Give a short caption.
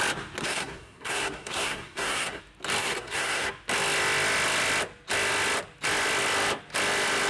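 Impact wrench hammering on a rusted 15 mm fuel-tank mounting bolt in repeated trigger bursts.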